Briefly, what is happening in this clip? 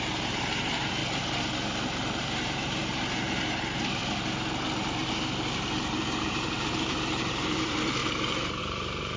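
Small engine and cutter bar of a walk-behind self-propelled reaper running steadily while it cuts standing rice.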